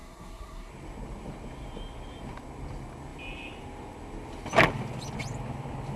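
Car driving on a snowy road, heard from inside as a steady low drone of engine and tyres. A single short sharp click or knock comes about four and a half seconds in, followed by a couple of fainter clicks.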